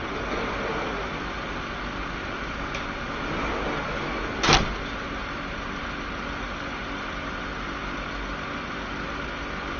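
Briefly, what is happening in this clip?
Steady running hum of a stopped car, heard from inside its cabin. A few sharp knocks cut through it.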